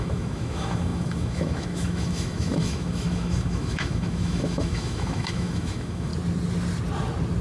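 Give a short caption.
Seal-carving knife cutting a side inscription into a stone seal: faint scraping with sharp little clicks at irregular moments as the blade chips out the strokes.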